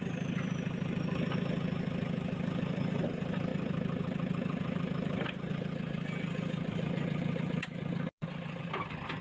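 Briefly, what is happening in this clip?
JCB backhoe loader's diesel engine running as the backhoe works, heard from inside the cab.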